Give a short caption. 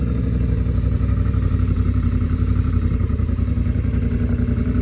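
Triumph Bobber's parallel-twin engine idling through a Jekill & Hyde valved exhaust.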